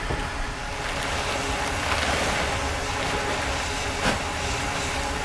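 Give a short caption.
Foster steam traction engine standing in steam.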